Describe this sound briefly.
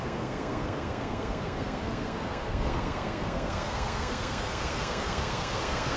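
Fast river water rushing through the rock channels of Fukiware Falls.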